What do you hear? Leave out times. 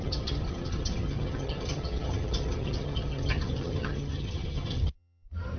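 Corned beef and sweet potato in a pan of liquid bubbling at a simmer after water was added: many small pops and crackles over a steady wet hiss.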